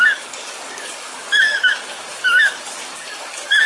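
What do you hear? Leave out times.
Toucan calls in three spliced stretches.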